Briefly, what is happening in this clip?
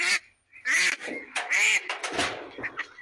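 Domestic ducks quacking over and over in noisy bursts.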